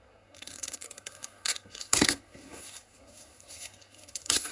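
Scissors cutting through brown kraft packaging paper: a soft rustling cut with a sharp snip a little over two seconds in, and another short sharp sound near the end.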